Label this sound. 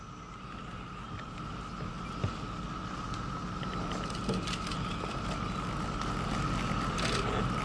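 camera shutter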